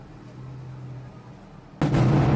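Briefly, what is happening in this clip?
Aerial firework shells bursting.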